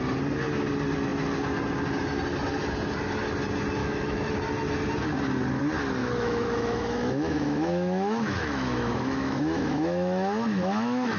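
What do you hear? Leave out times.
A vintage snowmobile's two-stroke engine running under the rider, its pitch rising and falling with the throttle.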